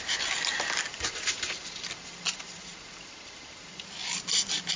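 Scissors cutting designer paper in a few short, faint snips, with light paper handling between them.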